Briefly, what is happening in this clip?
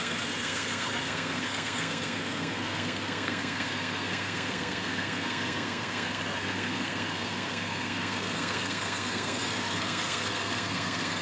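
Homemade bandsaw with wooden wheels running steadily while its blade cuts through a thick wooden block, the motor hum and the sawing noise holding an even level throughout.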